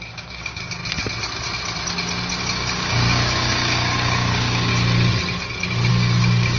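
Wilesco toy steam engine running, driving the workshop's line shaft, belts and driven models: a steady mechanical running sound that grows louder, with a stronger low hum in two stretches from about two and a half seconds in.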